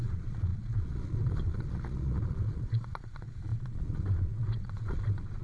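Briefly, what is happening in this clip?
Wind buffeting the microphone and water rushing past a windfoil board under way, a steady low rumble with frequent small slaps and splashes.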